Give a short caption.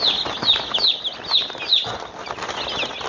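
A brood of baby chicks peeping.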